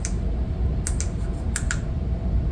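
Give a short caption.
Light plastic clicks, often in quick pairs and irregularly spaced, as a stack of trading cards in rigid plastic holders is shuffled and rearranged in the hand.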